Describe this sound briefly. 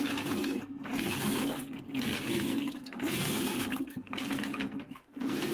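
Yogurt being hand-churned into buttermilk in a rope-pulled churn.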